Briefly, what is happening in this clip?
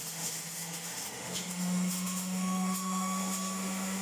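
A 400-watt electric juicer's motor runs steadily with a hum while pomegranate arils are pushed down its feed chute. The hum shifts slightly in pitch now and then, with scattered clicks over it.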